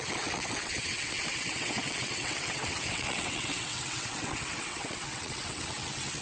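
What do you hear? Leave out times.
Passenger ferry's engine running steadily with a constant low hum, with water rushing along the hull.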